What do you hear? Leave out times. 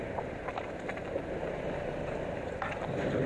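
Aprilia SXR 160 scooter riding over a rough, dusty road: a steady rumble of wind and road noise with the engine beneath it, and a few short knocks and rattles.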